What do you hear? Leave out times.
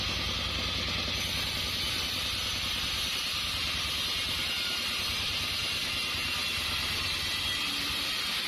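Taiwanese-made vertical bandsaw mill running steadily, its band blade cutting lengthwise through a sonokeling (Indonesian rosewood) log.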